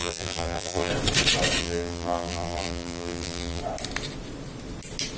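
Handling noise from a neckband Bluetooth earphone: rustle of its cable and housing, with a few sharp plastic clicks as the buttons on its control unit are pressed, two of them close together about four and a half seconds in.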